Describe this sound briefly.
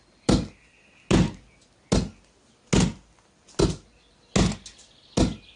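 Wheat being pounded by hand in a mortar to hull it.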